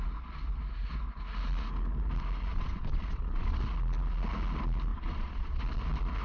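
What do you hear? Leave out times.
Heavy wind buffeting on an action camera's microphone as it moves fast over snow: a loud, constant rumble with a rushing hiss over it.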